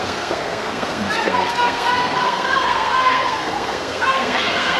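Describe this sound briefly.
Swimmers splashing through a race in an indoor pool, a steady wash of water noise, with spectators' shouts rising above it several times.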